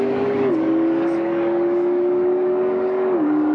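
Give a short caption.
McLaren supercar's twin-turbo V8 accelerating hard away through the gears. The engine note climbs.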